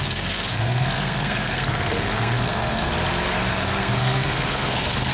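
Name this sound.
car engine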